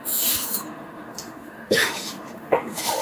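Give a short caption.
Wooden spatula stirring a thick jujube pickle in a stainless steel pan.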